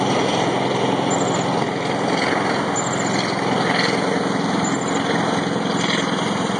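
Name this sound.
engine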